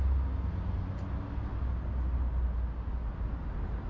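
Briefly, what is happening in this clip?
City street traffic: cars passing on a boulevard.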